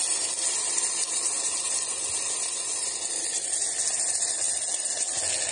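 Tomato puree sizzling in hot oil in an electric kettle: a steady hiss that jumps up as the puree is poured in.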